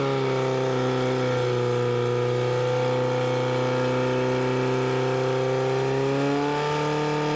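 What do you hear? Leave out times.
Portable fire-sport pump engine running at high revs under load, driving water through the hoses.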